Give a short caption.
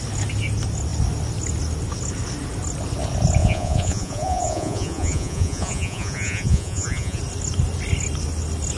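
Pondside ambience: insects chirping steadily in an even rhythm.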